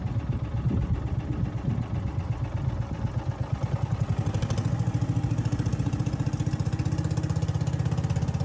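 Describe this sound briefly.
A small motorboat's engine running steadily with an even, rapid pulse as the boat moves along a canal.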